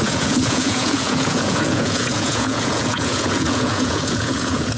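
Steady rushing riding noise from a Commencal Meta TR mountain bike descending a leaf-covered dirt trail: wind on the camera microphone and tyres rolling over dirt and leaf litter. It starts suddenly and holds level.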